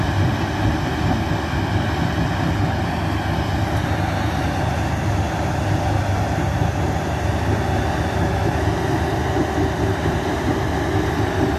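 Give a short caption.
Rebel mobile jaw crusher running under load, crushing concrete blocks: a steady, loud mechanical din of engine and rattling broken concrete, with small irregular knocks.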